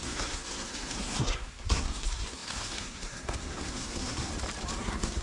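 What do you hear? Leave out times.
Mountain bike rolling over a dirt forest trail.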